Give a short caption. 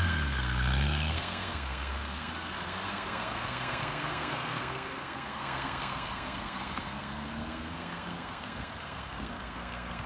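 Porsche 911 flat-six engines idling.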